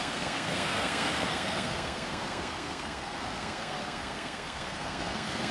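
Small ocean waves breaking on a sandy beach and surf washing up the shore, swelling about a second in and again near the end as each wave breaks.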